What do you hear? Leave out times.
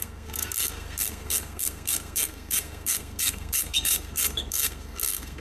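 Socket ratchet wrench clicking as it turns a bolt on a motorcycle's rear brake caliper.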